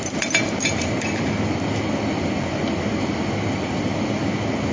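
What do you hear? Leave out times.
Steady outdoor city background noise.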